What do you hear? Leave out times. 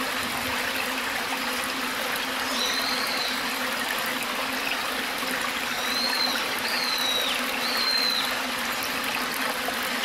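Outdoor ambience.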